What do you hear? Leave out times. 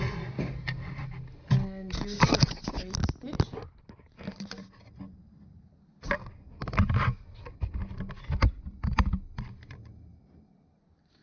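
Handling noise.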